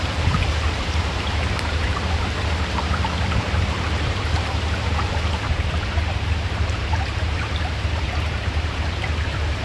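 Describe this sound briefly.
Shallow brook trickling and babbling over a pebble bed, with a steady low rumble underneath.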